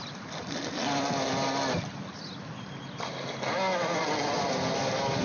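Electric motor and propeller of a Hobbyking Princess RC speedboat whining in bursts as the throttle is opened and eased. It surges about a second in, drops off at two seconds, and comes back near four seconds with a brief fall in pitch as the boat turns.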